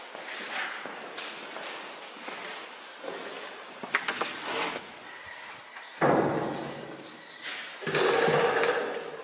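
Footsteps on a debris-strewn floor in a large, empty room, with a few sharp clicks a little before halfway and a sudden loud thud about two-thirds of the way in.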